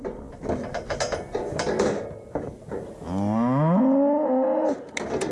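A calf moos once, a long call rising in pitch that starts about halfway through. Around it come short clanks and rattles from the steel cattle chute holding the calf.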